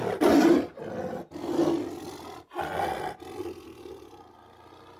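Bengal tiger roaring: the loudest roar comes about half a second in, followed by three shorter roars with brief gaps between them, then a fading growl that stops about five seconds in.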